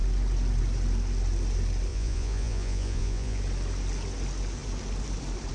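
Water gushing steadily from a spring's spout into a shallow pool and splashing over a bare foot held under the jet, with a heavy low rumble underneath.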